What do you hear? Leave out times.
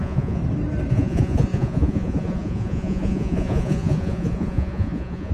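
Autorack freight cars rolling past on steel wheels.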